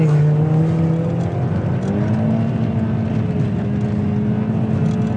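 Volkswagen Scirocco engine running hard on the road, heard from inside the cabin. Its note drops in pitch just after the start, steps back up about one and a half seconds in, then holds steady.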